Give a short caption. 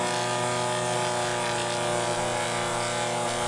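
Gasoline string trimmer running steadily at high throttle, its spinning line edging grass along a concrete sidewalk.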